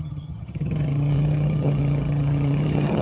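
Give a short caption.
Motorcycle engine running while under way, with wind rushing over the microphone.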